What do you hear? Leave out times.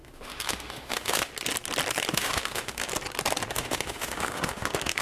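Plastic anti-static bag crinkling as it is handled and unwrapped from around a graphics card.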